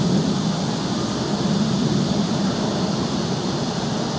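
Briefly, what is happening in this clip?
Steady background noise: a low hum under an even hiss, with no distinct events.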